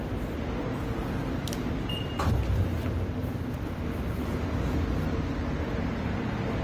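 Metro station hall with a steady low rumble of trains and ventilation. About two and a half seconds in, a fare gate gives a short high beep, followed by a loud clunk as its turnstile lets someone through.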